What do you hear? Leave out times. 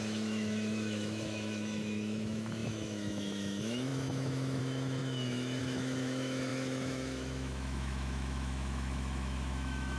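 Kubota compact tractor's diesel engine running steadily at a constant speed as it drives.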